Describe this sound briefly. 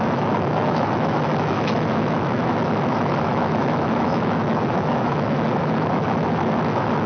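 Steady cabin noise of a Boeing 777 airliner in cruise: an even rush of airflow and engine drone with a faint low hum underneath.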